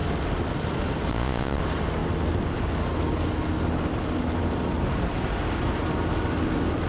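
Peterbilt 362 cabover semi truck under way: a steady diesel engine drone with road and wind noise.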